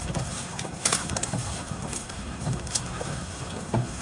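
Footsteps on grass at a steady walking pace while a canoe is carried overhead on a portage, with a few sharp clicks in between.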